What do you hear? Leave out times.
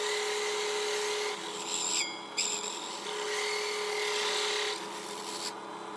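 Scattered clicks and knocks of hole-saw parts being handled and fitted onto a quick-change Snap-Lock arbor.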